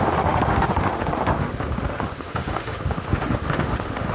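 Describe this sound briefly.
Wind rushing over the microphone of a moving motorcycle, over a steady low rumble of engine and tyres on the road.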